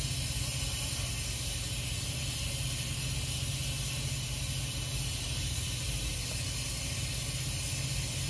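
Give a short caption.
Brazing torch flame burning steadily with a low rumble and hiss as it heats a copper refrigerant line joint while brazing rod is fed in.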